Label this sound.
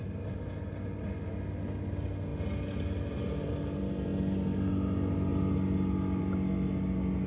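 motorboat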